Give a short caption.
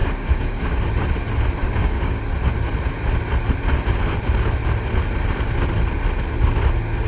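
Triple-diesel jet boat running under way: a steady, loud engine drone mixed with rushing water and wind noise.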